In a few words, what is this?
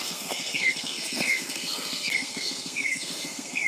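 insects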